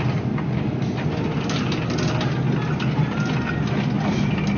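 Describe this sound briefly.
Metal shopping cart being pushed along a store floor, its wheels rolling and its wire basket rattling, with scattered clicks over a steady low hum.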